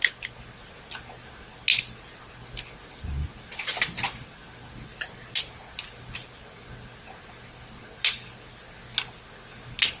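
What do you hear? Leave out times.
Dry wood being handled for a fire lay.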